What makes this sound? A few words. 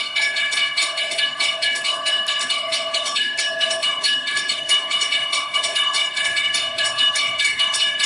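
crossing bell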